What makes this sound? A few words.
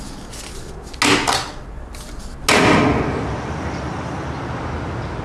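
rubber stamp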